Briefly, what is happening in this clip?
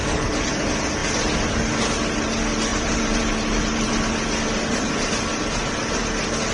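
Industrial cardboard shredding and baling line running: a steady, dense mechanical hum of electric motors, conveyor and hydraulic power unit with a few held tones.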